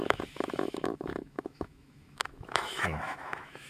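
Handling noise as a thick glass telescope mirror is lifted and turned over in the hands: a rustle at the start, then a run of small clicks and taps, with a few sharper ticks later on.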